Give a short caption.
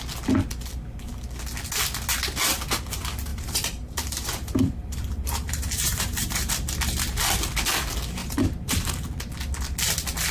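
Foil wrappers of 2018 Bowman's Best baseball card packs being torn open and crinkled in repeated bursts.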